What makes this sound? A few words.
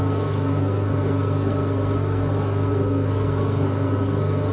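potter's wheel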